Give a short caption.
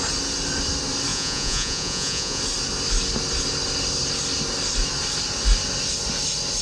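Compressed-air blow gun hissing steadily as it blows foam dust off a surfboard blank.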